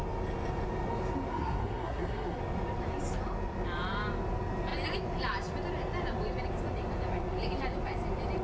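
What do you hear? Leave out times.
Dubai Metro train running along its elevated track, heard from inside the car: a loud, steady rumble with a constant whine over it.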